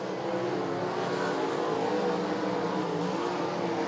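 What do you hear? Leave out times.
Several sprint car engines running at once on the track, their pitches rising and falling together as the cars circulate.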